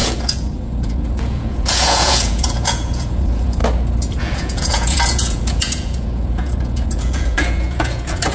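Metal clinks, knocks and rattles of a small condenser coil and its sheet-metal bottom support being unscrewed and worked loose, with one short, louder scraping rush about two seconds in. A steady low hum runs underneath.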